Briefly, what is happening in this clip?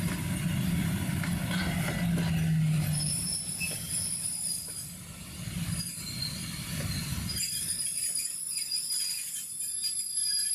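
Freight train hauled by an electric locomotive passing close by at speed.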